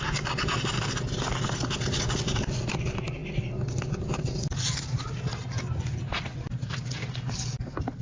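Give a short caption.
Sheet of paper handled and rustling, with small scratching clicks.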